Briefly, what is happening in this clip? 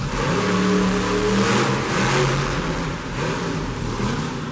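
Monster truck engine revving hard again and again.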